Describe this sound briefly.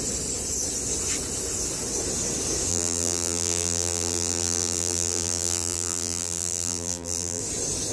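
Electric fillet knife running, its reciprocating blades buzzing and rasping as they saw through a striped bass's flesh and rib bones.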